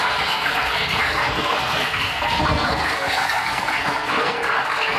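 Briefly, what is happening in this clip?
Heavy rain mixed with hailstones pelting down on concrete and corrugated metal roofs, a loud, dense, steady hiss.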